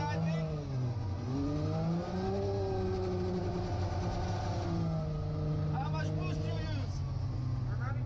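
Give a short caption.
Toyota 2JZ inline-six engine in a GT86 drift car, heard from inside the cabin, revving up and down hard as the car is driven.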